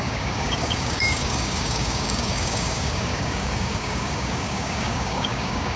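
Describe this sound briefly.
Steady low outdoor noise, like wind on the microphone, with a few faint, short high peeps from ducklings.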